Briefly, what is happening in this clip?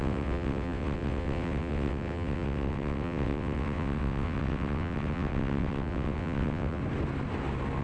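Motorcycle engine running steadily under way, mixed with road and wind noise.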